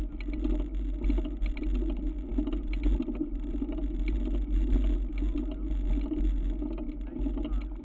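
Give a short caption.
Mountain bike rolling up a gravel track, heard through a camera mounted on the bike: a loud, steady rumble with fine crunching and rattling from the tyres on loose stones.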